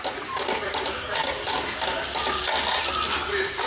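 Irregular light clicks and knocks of hands handling metal parts on top of a freshly painted Tobatta M90 walking-tractor engine.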